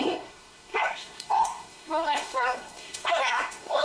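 A dog giving several short, high-pitched barks and yelps with brief pauses between them.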